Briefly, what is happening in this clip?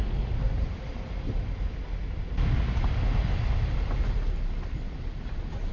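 Car engine running at low revs with tyre and body rumble as the car crawls along a bumpy dirt forest track, heard from the car itself.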